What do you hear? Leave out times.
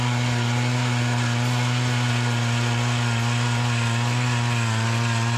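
Gas-powered ice auger engine drilling through lake ice.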